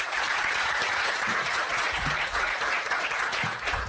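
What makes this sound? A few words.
audience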